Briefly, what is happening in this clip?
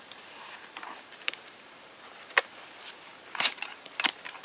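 Condor Bush Knife's stainless billhook blade chopping thin branches against a stump: about a dozen sharp chops and twig snaps at irregular intervals, some in quick pairs.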